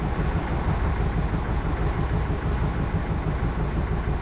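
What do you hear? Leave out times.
A small fishing boat's engine idling, a steady low drone throughout.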